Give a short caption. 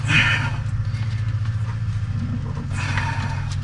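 Hands handling battery cables and a terminal nut on a boat battery.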